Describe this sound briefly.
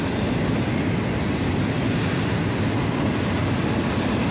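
Freight train cars rolling steadily past: continuous rumble and rattle of steel wheels on rail, with a faint thin wheel squeal joining in during the later part.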